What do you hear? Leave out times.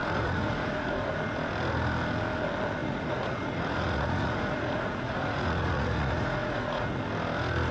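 Hypervolt percussive massage gun running steadily while pressed into the muscles of a person's back: a motor buzz with a steady whine over a low throb that comes and goes.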